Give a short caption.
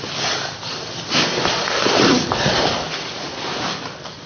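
A caver moving through a narrow cave passage: irregular scraping and shuffling against rock, coming in uneven bursts.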